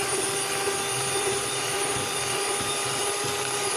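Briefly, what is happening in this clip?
Electrolux electric hand mixer running steadily at top speed, its beaters whipping eggs with sugar and cake emulsifier into a pale, fluffy foam for a sponge-style cake. A constant motor hum with a high whine.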